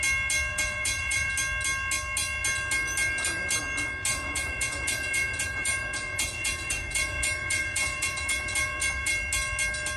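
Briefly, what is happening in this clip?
Railroad crossing warning bell ringing continuously in rapid, even strikes with a steady metallic tone. The crossing gate arms lower and later rise during the ringing.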